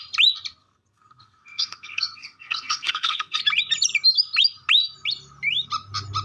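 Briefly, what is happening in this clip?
Fantail calling: rapid runs of high chirps and squeaky notes in loud bursts, broken by short pauses, as used for a bird lure or training recording. A low steady hum sits under the loudest stretches.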